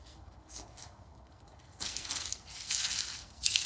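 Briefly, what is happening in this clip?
Dry leaves and stems of a dead melon vine crackling and rustling as it is pulled down and cut away. The noise comes in two spells.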